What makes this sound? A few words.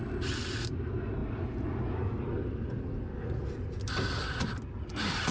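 impact driver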